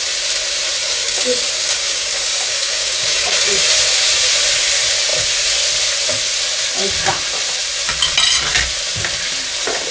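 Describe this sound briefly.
Chopped onion and bay leaves sizzling in a pan of hot olive oil with lard and margarine.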